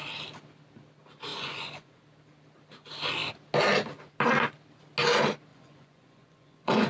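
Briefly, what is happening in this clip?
Kitchen knife cutting a thin slice of ham on a wooden cutting board, the blade rasping along the wood with each stroke.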